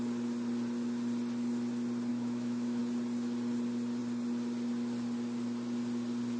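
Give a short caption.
Compressed-air hiss of a gravity-feed spray gun painting a car bumper, over a steady machine hum.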